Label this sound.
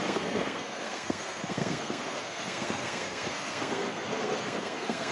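pulk sled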